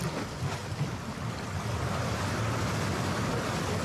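Sea surf washing in against the shore, with wind on the microphone, the wash swelling louder about halfway through.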